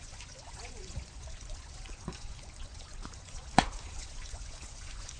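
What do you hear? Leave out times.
Tennis racket striking the ball on groundstrokes.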